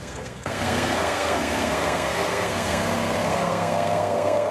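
Off-road trial vehicle's engine revving hard under load, its pitch rising and falling, louder from about half a second in.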